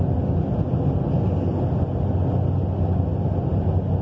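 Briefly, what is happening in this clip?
Steady drone of a truck's engine and tyres on a wet road, heard from inside the cab.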